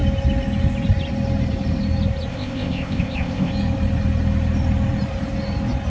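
Mini excavator's engine running steadily across the water, a low rumble with a steady hum above it.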